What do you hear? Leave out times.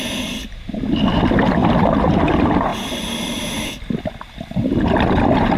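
Scuba diver breathing through an open-circuit regulator: a short hiss as each breath is drawn.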